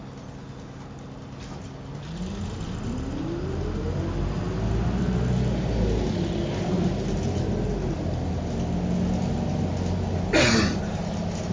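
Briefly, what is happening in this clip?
Isuzu Erga city bus's diesel engine heard from inside the cabin: idling steadily.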